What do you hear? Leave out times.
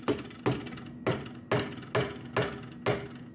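Mallet blows on a Cerrobend-filled brass tube clamped in a vise, bending it into an S-shaped brace; the low-melting alloy fill keeps the tube from kinking.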